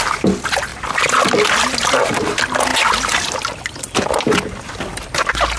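Hands splashing and sloshing in a basin of water while washing banana blossoms and cucumbers, with water trickling off the vegetables as they are lifted out.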